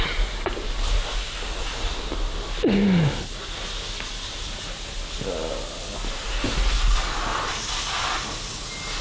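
A steady hiss, with a short voice-like sound about two and a half seconds in.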